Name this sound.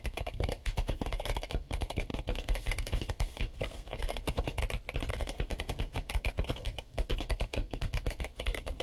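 mechanical keyboard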